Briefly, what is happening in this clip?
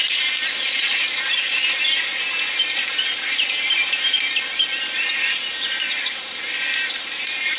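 Birds calling in a busy chorus of many short chirps and several clear downward-sweeping whistled notes, over a steady insect-like hum.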